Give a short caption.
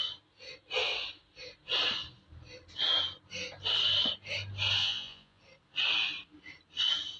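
Heavy breathing close to the microphone.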